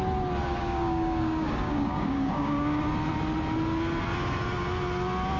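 Dwarf race car engine running hard at high revs. Its pitch drops briefly about two seconds in, then climbs back as it accelerates again.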